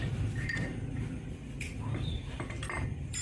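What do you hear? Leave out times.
Light metal clinks and knocks as steel parts of an excavator's hydraulic pump are handled and fitted into the pump's cast housing, several separate clinks over a low steady hum.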